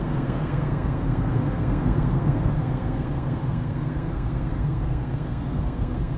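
Car driving along a city street, heard from inside the cabin: a steady low hum of engine and tyre noise.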